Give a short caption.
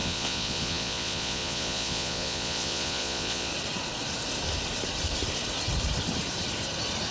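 Young jackfruit stew frying in oil in a Dutch oven over an open fire: a steady sizzling hiss as dark soy sauce goes in.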